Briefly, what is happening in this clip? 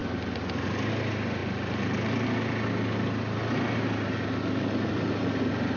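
Ski-Doo Tundra 600 ACE LT snowmobile's four-stroke twin-cylinder engine running steadily while riding along a snowy trail.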